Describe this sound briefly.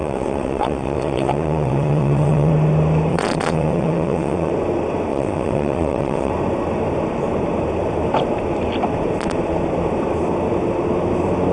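A car driving, heard from a windscreen dashcam inside the cabin: steady engine and tyre noise.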